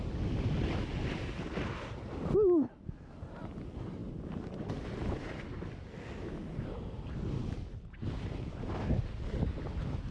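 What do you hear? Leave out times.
Snowboard sliding and turning through powder snow, with wind rushing over the microphone.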